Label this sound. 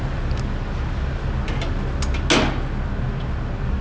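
clank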